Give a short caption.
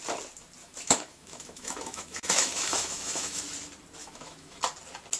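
Toy packaging crinkling and rustling in the hands as it is handled and opened, with irregular crackles and snaps.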